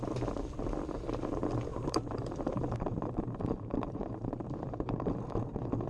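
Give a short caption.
Mountain bike descending a rough dirt trail: a continuous rattle and rumble of tyres and bike over the ground, full of small clicks.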